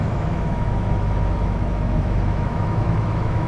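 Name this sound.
bus engine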